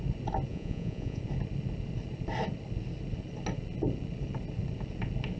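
Hands pressing and smoothing a soft clay slab on a wooden board: a handful of faint, scattered taps and soft rubbing.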